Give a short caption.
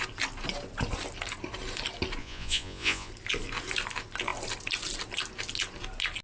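Close-up eating sounds: wet chewing and lip smacks of rice and chicken curry eaten by hand, with soft squelching as fingers mash rice into the curry on a steel plate.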